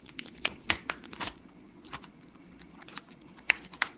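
Clear plastic coin-page sleeves crinkling and crackling as the page is lifted and turned over, with sharp crackles in two clusters, about a second in and again near the end.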